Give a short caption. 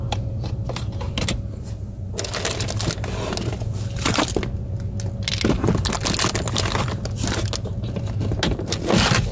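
Plastic rustling, scraping and clicks of a car cabin air filter being slid into its housing behind the glove box and its cover and the glove box snapped back into place.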